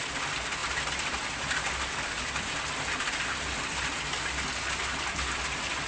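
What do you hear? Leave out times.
Heavy rain pouring onto the surface of a shallow fish pond, a steady, even hiss of splashing water.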